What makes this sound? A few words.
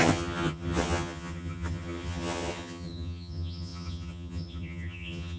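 footsteps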